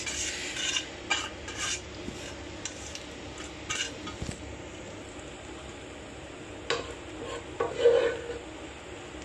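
Boiled spaghetti tipped from a bowl into a cooking pot, with the bowl and utensils knocking and scraping against the pot in short scattered clatters. The loudest knock comes about eight seconds in.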